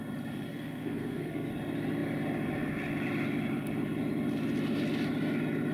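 GM class 64 diesel-electric locomotive approaching, its diesel engine drone growing steadily louder.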